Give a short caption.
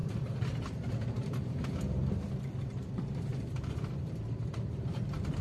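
A car driving, with a steady low rumble of engine and road noise heard from inside the cabin.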